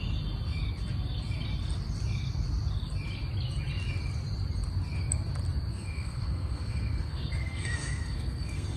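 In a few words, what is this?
insects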